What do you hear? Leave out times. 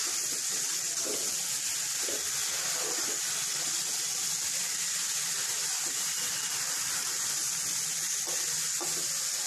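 Wet pieces of green jackfruit sizzling in hot oil in a wok, a steady loud hiss, with the scrape and clink of a spatula as they are stirred.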